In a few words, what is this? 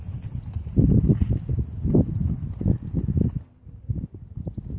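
horse hooves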